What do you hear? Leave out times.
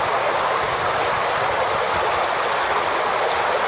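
Shallow, rocky creek babbling over stones: a steady, even rush of running water.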